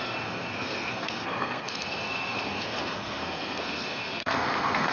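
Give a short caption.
Outdoor ambience: a steady hiss with a thin, steady high-pitched tone and a couple of faint clicks.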